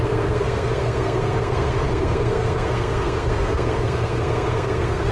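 A steady low mechanical hum with a faint steady tone above it, even throughout with no distinct knife strokes standing out.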